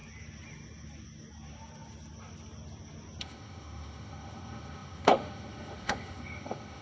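A few sharp metallic clicks and knocks from hand tools working on a forklift diesel engine's fuel feed pump as it is being removed, the loudest about five seconds in and another just under a second later, over a steady low hum.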